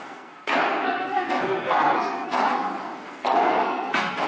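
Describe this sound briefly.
Padel rally: solid rackets striking the ball again and again.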